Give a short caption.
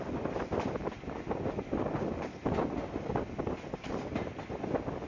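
BR Class 26 diesel locomotive D5343 (26043), with its Sulzer six-cylinder engine, running along the line, heard from its cab window. Steady engine and running noise, with wind buffeting the microphone.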